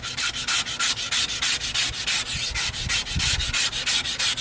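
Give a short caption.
Coarse 60-grit sandpaper scrubbing rust off the steel plate of an EC Atkins handsaw in rapid back-and-forth strokes. It comes in several bouts with short pauses between them.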